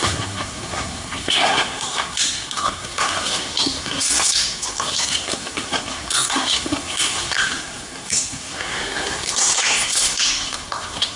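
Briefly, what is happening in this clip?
Close-miked chewing and lip smacks on spicy mutton nalli, with several longer slurps as marrow is sucked from the shank bones.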